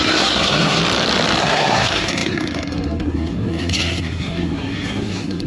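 A rushing hiss for about two seconds, then the steady low hum of an engine running at a distance.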